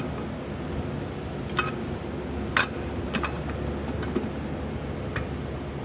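A handful of sharp, irregular metallic clicks and knocks as a socket on a long extension bar is fitted and worked against a tractor's drive case, the loudest about three seconds in, over a steady low background hum.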